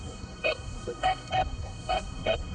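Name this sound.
metal detector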